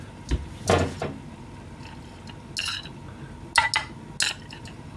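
A metal spoon clinking and scraping against a small metal bowl and a frying pan as cooking oil is spooned into the pan: a couple of clinks about a second in, another near three seconds, then a quick run of sharp clinks about four seconds in.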